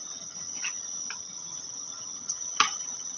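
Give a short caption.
A spoon stirring chunks of beef in a thick yogurt marinade in a plastic bowl: irregular wet squelches and scattered clicks of the spoon against the bowl.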